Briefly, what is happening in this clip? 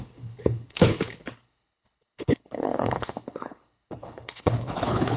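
Cardboard box and packaging being handled and opened on a tabletop.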